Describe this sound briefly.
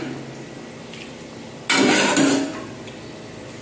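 A metal ladle clanks and scrapes against an aluminium cooking pot and a ceramic bowl as soup is ladled out.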